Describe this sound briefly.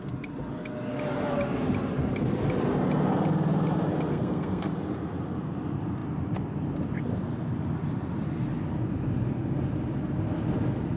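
Car driving, heard from inside the cabin: steady road and engine noise.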